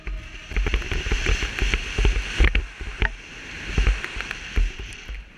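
Skis hissing and scraping through snow during a fast downhill run, with irregular knocks and chatter as they ride over bumps and old tracks. Wind buffets the camera's microphone.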